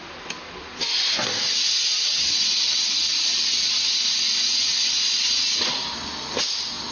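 Pneumatic cylinders on a PVC refrigerator door-gasket welding machine clack twice as the heater plate pulls away and the clamps close. Compressed air then hisses steadily for about five seconds, and two more clacks come as the hiss cuts off.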